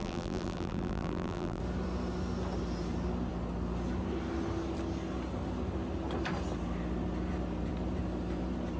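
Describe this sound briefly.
JCB backhoe loader's diesel engine running steadily under load while the backhoe bucket digs and scrapes at rock, its pitch shifting a little with the work.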